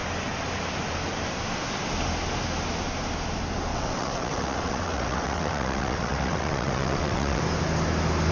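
Surf breaking and washing up the beach, with wind rumbling on the microphone. A sharp click comes near the end.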